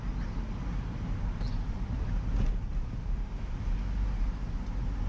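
Steady low rumble of a vehicle's engine and road noise, heard from inside the cab while driving.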